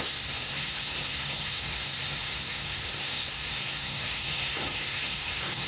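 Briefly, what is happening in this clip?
Food sizzling in a frying pan, a steady hiss.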